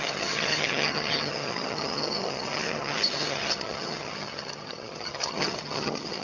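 Cabin noise of a vehicle driving on a rough, potholed road: a steady rush of engine, tyre and wind noise, with short knocks from bumps in the later part.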